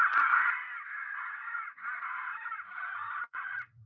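A parrot screeching: a harsh, raspy call held for several seconds, with short breaks about two seconds in and near the end.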